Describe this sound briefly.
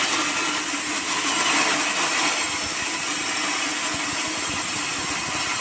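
Band sawmill blade cutting lengthwise through a hard acacia log, a steady sawing noise over the running machine.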